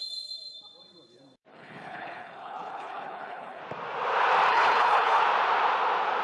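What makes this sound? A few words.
whistle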